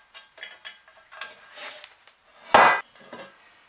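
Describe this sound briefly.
Steel parts of an old Kity 642 sharpener being handled on a wooden workbench: irregular metal clanks and knocks as a bracket is lifted off the base plate and set down.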